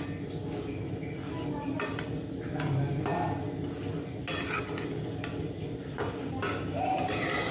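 A spatula stirring grated fresh coconut and jaggery in a steel kadhai, with scattered scrapes and clinks against the pan, over a steady high-pitched whine.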